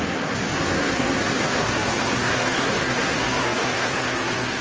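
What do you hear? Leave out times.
Mazak Quick Turn Nexus 350-II turning center's main spindle turning its 15-inch Kitagawa three-jaw chuck.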